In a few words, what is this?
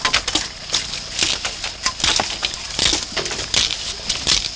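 knife on bamboo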